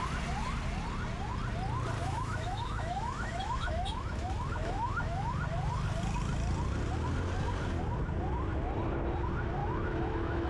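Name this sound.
siren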